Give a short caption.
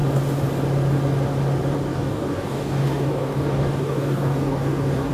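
Steady low hum of a car heard from inside its closed cabin as it drives along: the engine running with tyre and road noise.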